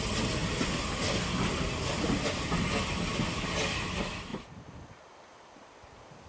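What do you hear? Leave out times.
Unrebuilt Bulleid light Pacific steam locomotive and its train of coaches passing close by: a loud steady rolling rumble with rapid clicks of wheels over rail joints and some hiss.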